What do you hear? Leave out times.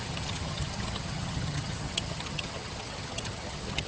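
Steady rain falling.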